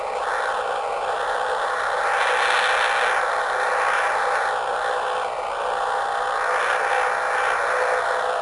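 Radio receiver static from a radio-astronomy receiver listening for Jupiter's radio emissions: a steady band of hiss that slowly swells and fades, with two faint steady tones running underneath.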